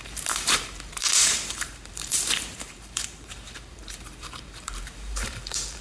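White slime being pressed into and stretched over a bowl of glitter and foam beads, giving irregular sticky crackles and pops in clusters, the loudest about a second in.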